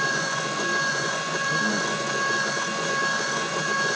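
Steady whine of a radio-controlled boat's electric motor, holding several fixed tones without rising or falling, over a rushing background; one short click just after the start.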